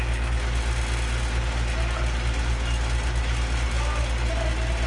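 Steady low hum that never changes in level, with faint voices in the background.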